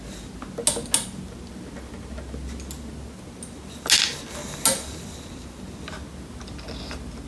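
Metal laparoscopic instruments clicking while a suture knot is tied: a few sharp clicks, two close together about half a second in, the loudest about halfway through and another under a second after it.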